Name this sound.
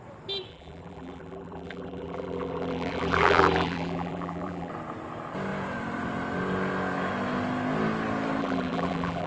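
motorcycle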